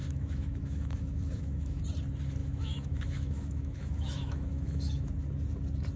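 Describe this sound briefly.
A steady low hum.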